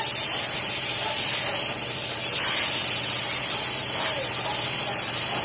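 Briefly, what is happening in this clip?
Gravity-feed paint spray gun spraying a retouch coat on a car panel: a steady hiss of compressed air and atomised paint, with a steady low hum beneath it.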